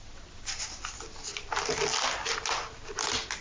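Paper rustling as the pages of a large bound book are handled, starting about half a second in and growing busier, with several sharp crackles and taps in the second half.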